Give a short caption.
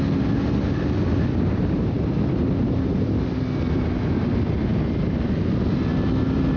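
KTM 390 Adventure's single-cylinder engine under way.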